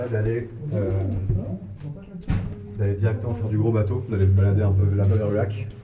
We are exploring a flooded underground mine. In first, we cross a tunnel with few water (0:00 to 19:00 mn) and after we are going deep to the end of the mine with boats. It's a completely unknown place. The end is swimming in a deep cold 4 meters deep water, a quite dangerous activity. Because of harsh conditions, the recorder stopped recording. So unfortunately it's an incomplete recording.
Mons, Belgium, 2 December 2017, 17:00